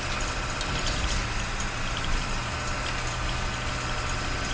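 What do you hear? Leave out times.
A steady engine-like drone, like a truck running.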